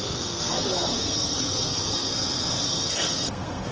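Steady shrill chorus of cicadas coming in through the open doors of a double-deck commuter train carriage. About three seconds in, a door thuds shut and the insect sound cuts off suddenly.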